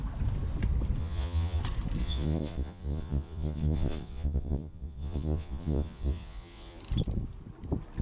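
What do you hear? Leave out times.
Wind buffeting the microphone in gusty low rumbles, over water sloshing against the side of a boat.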